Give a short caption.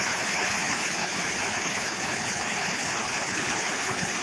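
Crushed-stone ballast pouring out of the bottom discharge chutes of hopper wagons onto the track bed as the train moves.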